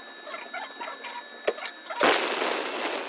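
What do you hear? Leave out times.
A few light clicks as a drill chuck is tightened.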